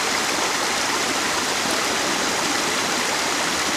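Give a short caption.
A narrow waterfall pouring down a mossy gully and splashing into a small rocky stream below: a steady, unbroken rush of water, bright and high in pitch.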